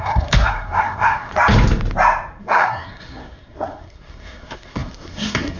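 A dog barking several times in quick succession through the first three seconds, mixed with a couple of heavy thuds, then a few quieter barks and yips.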